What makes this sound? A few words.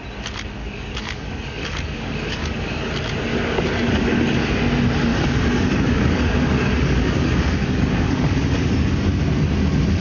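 locomotive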